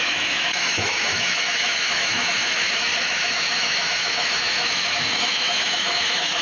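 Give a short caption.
Benelli 315-ton mechanical press running, with a steady machine hum and a loud air hiss.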